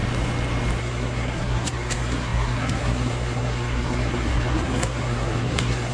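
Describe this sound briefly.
Hair-cutting scissors snipping hair in short runs of quick, sharp clicks, over a loud steady low hum.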